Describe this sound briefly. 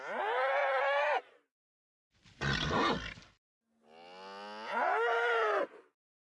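A bull calling in a series of separate moos, some short and some rising in pitch.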